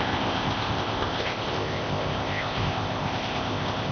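Steady, even splashing of swimmers doing laps in a pool, with faint voices in the background.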